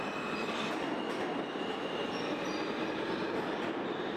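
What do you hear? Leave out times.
New York City Subway L train pulling out of an underground station.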